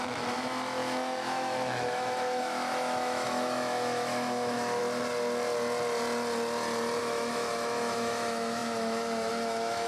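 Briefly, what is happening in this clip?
Antique tractor's engine at full throttle pulling a weight-transfer sled.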